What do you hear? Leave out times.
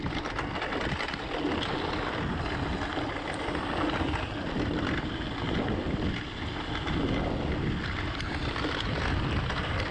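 Mountain bike being ridden on a rough dirt track: tyres rolling and crunching over loose stones, with many small rattles and knocks from the bike, and wind noise on the microphone.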